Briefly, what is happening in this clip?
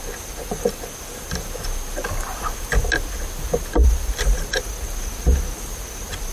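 Raccoons handling a trail camera at close range: irregular clicks, taps and scratches as they paw at it and brush their fur over it.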